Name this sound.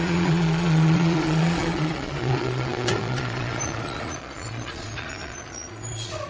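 garbage truck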